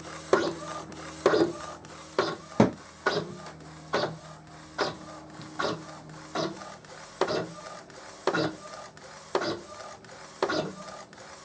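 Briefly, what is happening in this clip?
Epson Stylus Photo R1900 inkjet printer, converted for direct-to-garment printing, printing onto a T-shirt: the print-head carriage motor whirs as the head shuttles back and forth.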